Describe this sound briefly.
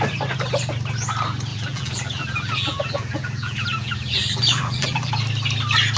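Native chickens clucking as they peck feed from small plastic feeder cups, with many quick taps of beaks against the cups.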